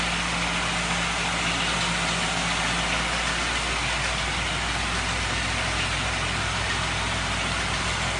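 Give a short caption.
Homemade magnet engine, driven by a small electric motor, running steadily with a low hum and a few steady tones.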